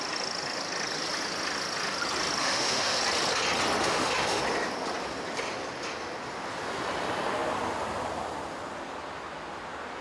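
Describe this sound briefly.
Street traffic: vehicles passing one after another.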